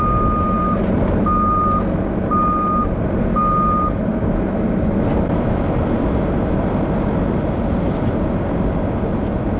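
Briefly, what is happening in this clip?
A New Holland compact track loader's diesel engine runs steadily while it carries a round hay bale on its bale spear.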